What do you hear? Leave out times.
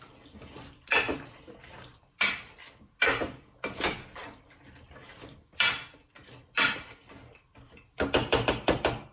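A spoon stirring chopped vegetables and water in a non-stick saucepan.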